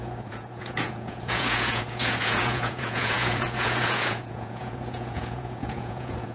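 Someone rummaging: a string of rustling, handling noises lasting about three seconds, over a low steady hum.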